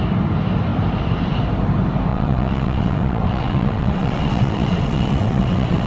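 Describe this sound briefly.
Steady running noise of an MRT metro train heard from inside the passenger car: a constant low rumble with a faint high whine that comes and goes.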